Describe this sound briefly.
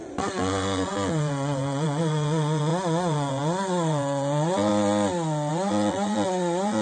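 Ported two-stroke chainsaws cutting a large log at full throttle.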